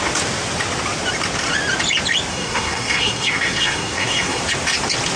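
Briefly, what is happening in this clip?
Aviary bird sounds: a steady scatter of short chirps and clicks.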